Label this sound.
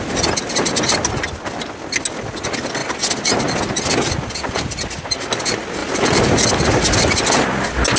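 spanner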